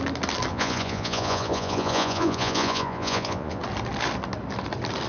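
Plastic foil snack packet crinkling and crackling as it is handled and opened by hand, with a string of sharp crackles, the loudest about one and a half to two and a half seconds in.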